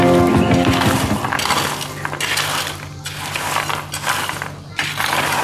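A metal spatula stirs and scrapes through a pile of crisp deep-fried cowpeas on paper. The hard beans give a dry, irregular rattling clatter.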